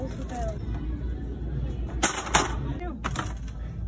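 Small packaged toys dropping into a red plastic shopping cart: two sharp clatters in quick succession a little past halfway, then a softer one about a second later.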